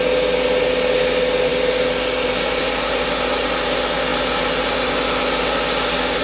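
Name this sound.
wood lathe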